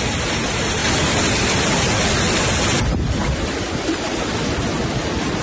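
Loud, steady rushing of floodwater torrenting through a street, with wind buffeting the microphone. About halfway through, the rush changes character and loses some of its hiss.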